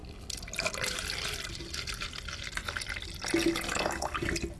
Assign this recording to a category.
Sound effects > Objects / House appliances